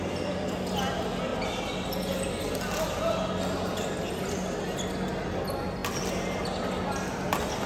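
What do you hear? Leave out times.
Badminton rally in a large echoing hall: sharp racket strikes on the shuttlecock and short sneaker squeaks on the court floor.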